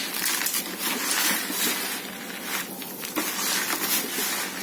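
Dry potting soil, mixed with compost and organic bio-mix, being stirred and scooped by hand in a plastic bucket: a steady gritty rustling with small irregular crunches.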